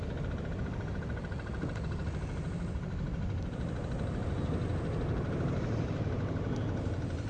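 Outdoor city ambience: a loud, steady low rumble, with a faint, rapidly pulsing high tone running through most of it.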